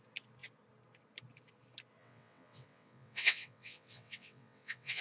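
Crinkling and rustling of a plastic candy-kit packet being handled, with scattered light clicks, a louder crinkle about three and a half seconds in and more rustling near the end, over a faint low hum.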